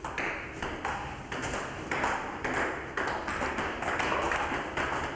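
Table tennis ball in a steady rally, clicking off the paddles and bouncing on the table in an even rhythm of about two hits a second.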